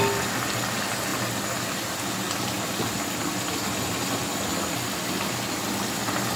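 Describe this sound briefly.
Steady bubbling and sizzling of food cooking on a stovetop: ground-beef picadillo in tomato sauce simmering in a frying pan, beside a lidded pot of potatoes at a rolling boil.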